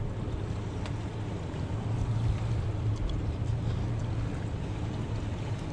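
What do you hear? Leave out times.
Bay boat's outboard motor running steadily at low speed, a constant low hum, with wind on the microphone and water noise around the hull.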